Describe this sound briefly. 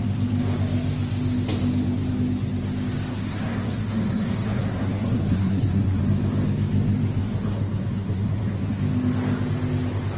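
Puffed corn snack production line machinery running: a loud steady motor hum with a constant high whine and a few short knocks.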